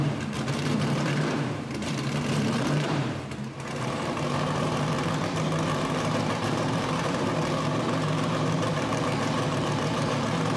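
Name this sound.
race car engine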